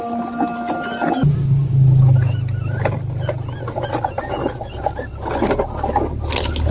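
Plastic toy trucks rolling over dirt and gravel, with scratchy crunching and clicking from the wheels. About a second in, a held pitched tone stops and a low steady hum takes over.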